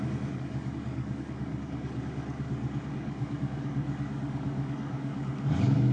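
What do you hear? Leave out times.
GAZ-66 truck's engine revving up and down in repeated surges as the truck works through deep mud and water.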